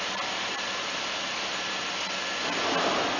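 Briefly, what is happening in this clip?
HDPE pipe extrusion line and its pipe coiler running: a steady whirring, blowing machine noise with a constant high whine on top, swelling briefly a few times.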